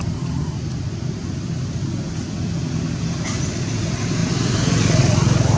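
Steady low rumble of a motor vehicle engine running, growing louder about four and a half seconds in.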